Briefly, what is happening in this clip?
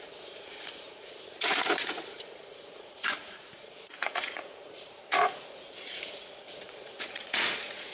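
Machete chopping woody stems and brush.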